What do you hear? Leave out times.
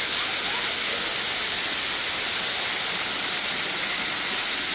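Waterfall in a steady, dense rush of falling and splashing water.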